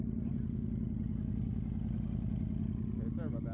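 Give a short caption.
Motorcycle engine running steadily at low revs as the bike rolls slowly past at walking pace.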